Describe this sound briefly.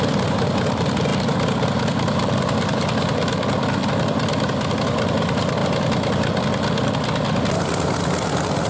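Wright nine-cylinder radial aero engine running on a test stand, turning a two-blade propeller.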